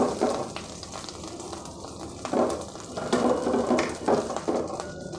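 Curry leaves in a little oil in a pan, sizzling quietly on low flame as they dry out, stirred in a few strokes that rustle and scrape the leaves against the pan.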